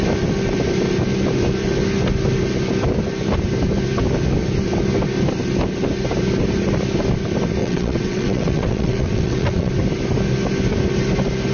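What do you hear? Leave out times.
Passenger speedboat engine running steadily at cruising speed, heard from inside the covered cabin, with wind rushing past the microphone.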